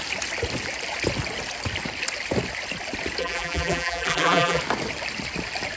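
Footsteps crunching irregularly over a gravelly creek bed covered in dry leaves, with one much louder crunch or knock about four and a half seconds in.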